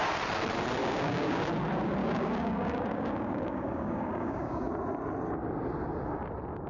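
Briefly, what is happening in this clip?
Fighter jet's engine at full takeoff power as it lifts off and climbs away: a loud, continuous jet roar with a sweeping, phasing tone.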